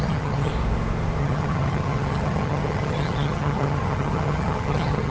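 Outdoor garden ambience: a steady low mechanical hum, with small birds giving short chirps several times.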